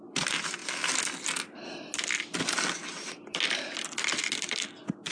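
Crunching, crinkling handling noise in several bursts, starting about half a second in, as small pretzels are handled and set onto a rice cake on a paper plate.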